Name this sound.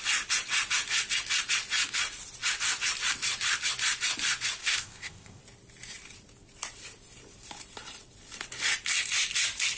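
sandpaper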